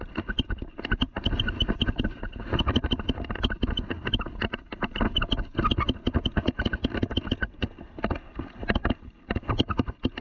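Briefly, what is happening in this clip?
Mountain bike rolling over a rough dirt and grass trail, heard through a handlebar-mounted camera: continuous rattle and clatter of the bike with wind rumble on the microphone, easing briefly a few times.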